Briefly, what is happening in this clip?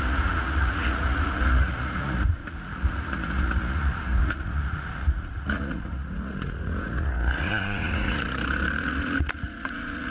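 Motocross dirt bike engine revving up and down as it is ridden over a dirt track, heard from the rider's helmet camera, with sharp knocks from the bike hitting bumps.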